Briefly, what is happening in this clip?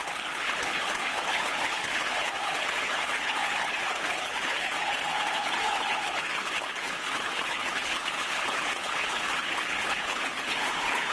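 An audience applauding steadily and without a break.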